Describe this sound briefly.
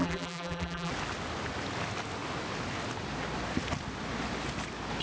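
Steady rush and splash of floodwater over a road as the camera moves through it, with wind buffeting the microphone.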